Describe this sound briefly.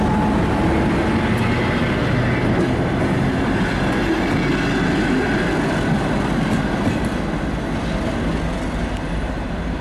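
2M62U twin-section diesel locomotive pulling away with a passenger train.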